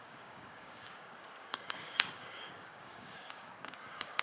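Wood campfire burning with a steady hiss and scattered sharp crackles and pops, the loudest about halfway through and a quick run of them near the end.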